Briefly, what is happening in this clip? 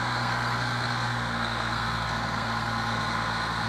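Powerstar 2628 tipper truck's diesel engine idling steadily.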